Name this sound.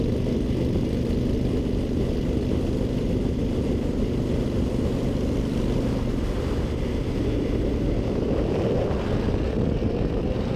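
motorcycle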